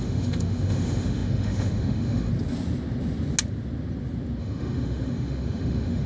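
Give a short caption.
Car road and engine noise heard from inside the moving vehicle.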